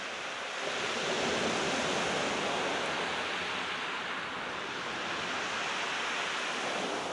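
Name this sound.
ocean waves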